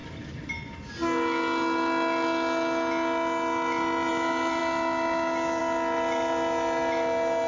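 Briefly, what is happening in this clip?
GE B23-7 diesel locomotive's multi-tone air horn sounding the grade crossing signal: long, long, short, long.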